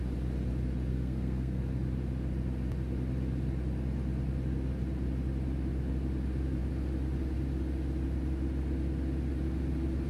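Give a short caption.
Inside a moving car on a slushy road: a steady low road and engine rumble, with the hiss of the tyres through slush.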